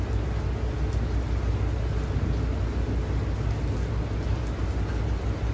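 Steady rain falling on wet asphalt and a parked car, an even hiss with a steady deep rumble underneath and scattered sharp drop ticks.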